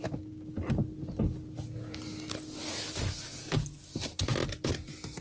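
A handful of soft knocks and clicks from hands handling a car's leather seat, the sharpest a little before and after the four-second mark, over a faint steady hum.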